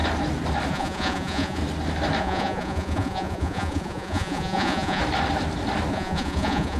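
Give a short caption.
Heavy machinery engines running steadily.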